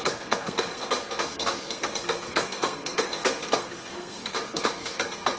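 Shih Tzu puppies scratching and digging in their crate, their claws making a quick, irregular run of clicks and scratches, several a second.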